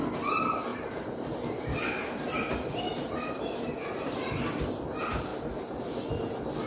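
Whiteboard duster rubbing back and forth across a whiteboard, wiping off marker writing, with brief faint squeaks now and then.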